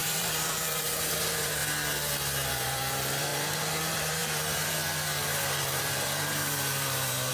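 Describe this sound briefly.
Petrol two-stroke cut-off saw grinding its abrasive disc through a steel railway rail, the engine at high revs with a hissing, grinding cutting noise. The engine pitch sags and recovers several times as the disc is pressed into the steel.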